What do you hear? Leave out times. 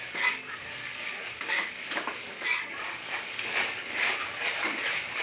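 Fried rice sizzling in a hot pan on a gas burner while a spatula stirs and scrapes it.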